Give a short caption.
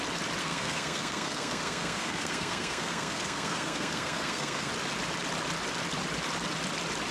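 Steady rush of creek water spilling over a small drop.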